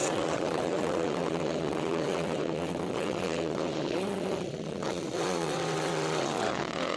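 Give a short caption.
Motocross dirt bikes racing past at close range, several engines revving and fading.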